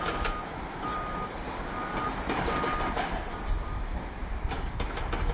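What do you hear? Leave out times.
Hydraulic breaker on a Volvo EC380D excavator hammering rock: rapid, rattling blows in several bursts with short pauses, over the excavator's running diesel engine.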